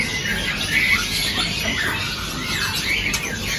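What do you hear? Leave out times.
Many caged songbirds chirping and warbling at once, a dense overlapping chorus of short calls.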